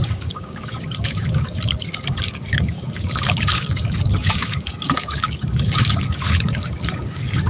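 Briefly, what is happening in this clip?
Sea water lapping and trickling against the side of a small boat, with scattered small splashes over an uneven low rumble.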